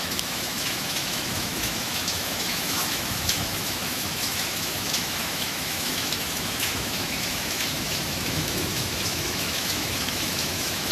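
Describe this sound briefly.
Heavy hail with rain pelting down on hard ground, fencing and bins: a steady dense hiss peppered with many small sharp ticks of hailstones striking.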